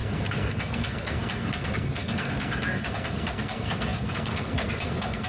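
Katakat cooking on a hot iron griddle: metal blades clatter rapidly and irregularly against the tawa over sizzling, with a steady low hum beneath.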